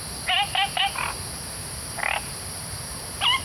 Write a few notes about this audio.
Frogs chirping, Cicada sounds, Birds singing, Small ecological pool, Zoom H2n MS+XY